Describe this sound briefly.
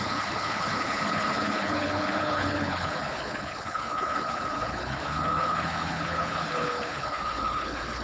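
Wheel loader's diesel engine working hard in repeated swells as it drives up and lifts a full bucket of stone chips to load a lorry.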